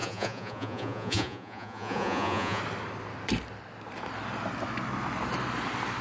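Two sharp metal clicks about two seconds apart, the steel door of a cabinet smoker being shut and latched, over road traffic that swells and fades twice as vehicles pass.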